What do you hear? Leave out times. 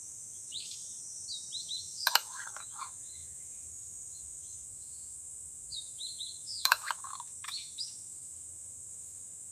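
Steady high-pitched insect chirring, as of crickets, under scattered short chirps and clicks.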